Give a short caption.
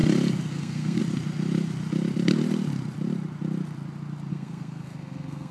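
Suzuki RM-Z450's four-stroke single-cylinder motocross engine revving as the bike pulls away and fades into the distance, its pitch rising and falling with the throttle.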